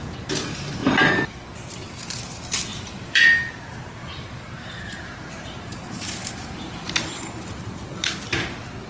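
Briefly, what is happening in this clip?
A spoon scraping and clinking against a small bowl during spoon-feeding.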